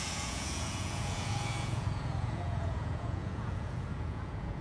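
Street ambience with traffic rumbling. A loud hiss runs over it until about two seconds in, then the low rumble carries on alone.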